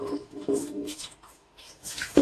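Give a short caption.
Water splashing and dripping as beef shanks are rinsed by hand in a bowl of water in a stainless steel sink.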